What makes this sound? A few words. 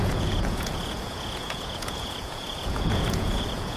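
cricket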